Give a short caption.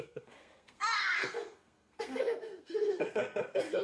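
Young child laughing hard in repeated bouts of quick giggles.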